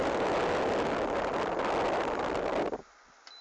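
Air from a Maspion wall fan blowing straight onto the phone's microphone: a loud, rough rush of wind noise that cuts off suddenly about two and a half seconds in. A faint click and a short high tone follow.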